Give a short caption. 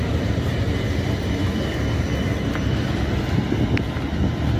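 Steady low rumble of engines.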